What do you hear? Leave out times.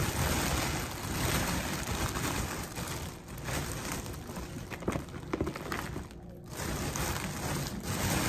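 Clear cellophane gift-basket bag crinkling and rustling as it is pulled up around a filled basket and gathered at the top, with a few brief pauses.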